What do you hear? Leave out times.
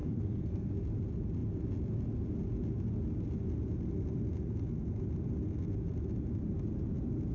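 Steady low-pitched noise of a Boeing 737 airliner in flight, heard inside the passenger cabin: jet engine and rushing air blending into one even drone.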